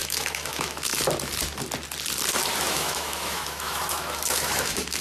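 Clear plastic wrapping crinkling and crackling, with many sharp little clicks, as a tightly packed rolled canvas in a plastic sleeve is slid out of its cardboard box; it dies away near the end.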